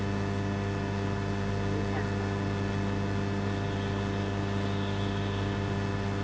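Steady low electrical hum with evenly spaced overtones, unchanging throughout.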